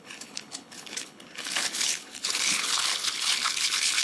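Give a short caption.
Packaging crinkling and tearing in the hands as the next gel polish bottle is unwrapped.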